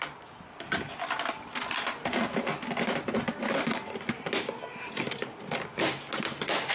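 Pellets rattle from a scoop into a ceramic feed bowl at the start. Then comes a lop-eared pet rabbit crunching its feed pellets, a rapid, uneven run of small crunches.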